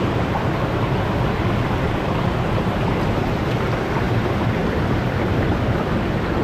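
Steady rushing of water pouring over and between boulders in a rocky stream at the foot of a small waterfall.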